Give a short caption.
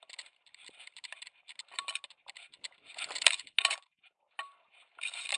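Irregular metallic clinking and rattling from a dog's camera vest and its fittings as the dog runs, coming in quick clusters and jolts without a steady rhythm.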